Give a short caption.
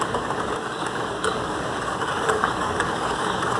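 Heavy rain falling on pavement and window: a steady hiss with scattered sharp ticks of single drops striking close by.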